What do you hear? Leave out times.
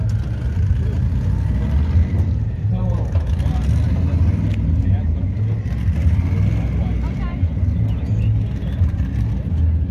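Drag-race cars running at the starting line with a loud, loping rumble.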